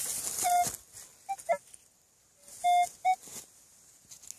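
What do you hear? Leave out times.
Metal detector beeping in short, irregular tones as it passes over a buried metal target, with a few rustles of soil and leaves in between. The repeated beeps signal that metal is still in the hole.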